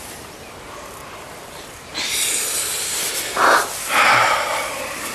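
Heavy breathing close to the microphone, starting about two seconds in, with two loud breaths a little over half a second apart near the middle.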